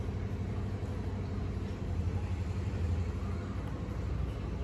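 A steady low mechanical hum, even throughout.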